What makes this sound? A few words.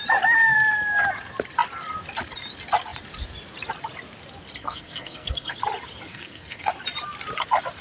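rooster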